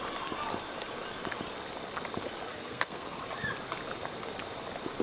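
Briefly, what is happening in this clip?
Pot of vegetable soup bubbling at the boil while a metal ladle stirs it, with small clinks and scrapes of the ladle against the metal pot.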